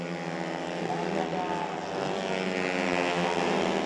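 An engine running steadily, its pitch rising during the second half as it revs up.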